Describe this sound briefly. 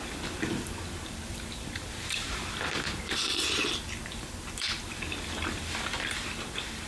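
Eating sounds: chewing, biting and wet mouth smacks while eating seafood in sauce, with scattered sharp clicks.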